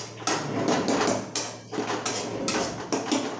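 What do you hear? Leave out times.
Metal spoon clattering and scraping against a steel pan and a steel jar while stirring masala.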